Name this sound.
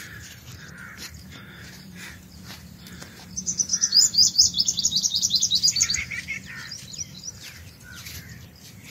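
bird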